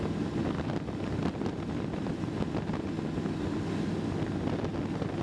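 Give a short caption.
Steady drone of the Zenith CH-701's engine and propeller heard from inside the cabin in cruising flight, with rushing wind noise.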